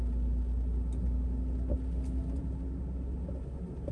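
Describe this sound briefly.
Mercedes Sprinter camper van driving on a wet road, heard from inside the cab: a steady low rumble of engine and tyres.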